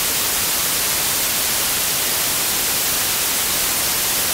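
Loud, steady static hiss, strongest in the high treble, with no other sound standing out from it.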